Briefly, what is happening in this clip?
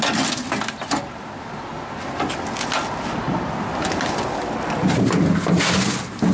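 Irregular knocks, clanks and scrapes of tools and metal parts as a hot water heater's cast aluminum and brass fittings are worked apart for scrap.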